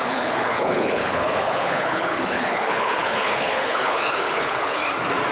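Several electric RC off-road cars racing, their motors whining high and gliding up and down in pitch as they accelerate and brake, over steady tyre noise. A louder knock comes about a second in.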